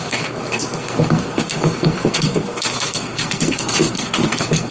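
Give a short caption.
Italian greyhounds, a saluki and a chihuahua scuffling in play, their claws clicking and pattering irregularly on a hard floor and blanket.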